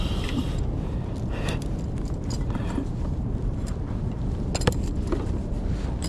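Light clicks and scrapes of a fishing rod and reel being handled, with one sharper click about five seconds in, over a steady low rumble.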